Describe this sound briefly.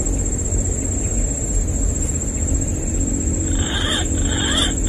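Steady high-pitched drone of insects, such as crickets, over a low rumble like wind on the microphone.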